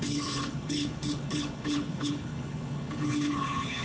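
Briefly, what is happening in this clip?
Electric nail file (e-file) bit whirring and grinding against an acrylic nail, its whine sliding in pitch as it bears on the nail.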